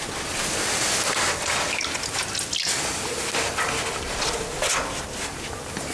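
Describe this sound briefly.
Close rustling and crackling of a small bird's feathers as fingers stroke and handle it.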